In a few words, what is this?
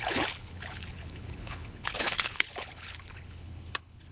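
fish splash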